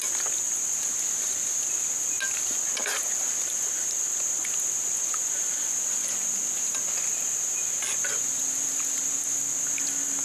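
Insects droning in a steady high buzz, with a few sharp clicks of a metal spoon against a cast-iron Dutch oven as a tomato stew is stirred; the loudest clicks come about two and a half and three seconds in.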